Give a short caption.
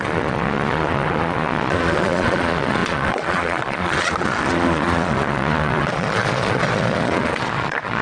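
Skateboard wheels rolling on concrete, broken by several sharp clacks of the board's tail popping and landing, and the board sliding along a concrete ledge.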